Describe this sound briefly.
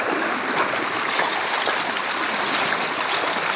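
Muddy floodwater flowing fast over a submerged road, a steady rush of water with gurgling.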